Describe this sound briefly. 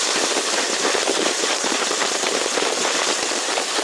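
Steady, loud rushing and crackling noise of a moving train, as heard from its open door or window.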